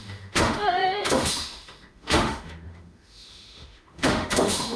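Chiropractic drop table thudding sharply about five times at irregular intervals as its padded sections drop under the practitioner's thrusts on the lower back during a spinal adjustment. A short cry from the patient comes about a second in.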